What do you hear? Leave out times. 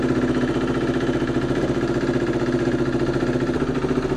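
KTM RC 390's single-cylinder engine idling steadily. It has just been started from another bike's battery and is left running so that its flat battery can charge.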